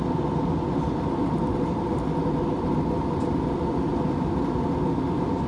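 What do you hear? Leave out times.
Steady jet-airliner cabin noise in cruise, heard inside the cabin of an Airbus A320-family jet: an even rumbling drone of engines and airflow with a steady hum on top, unchanging throughout.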